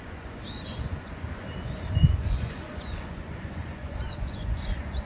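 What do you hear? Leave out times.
Small birds chirping and twittering over and over in short, quick notes, with low, gusty wind rumble on the microphone.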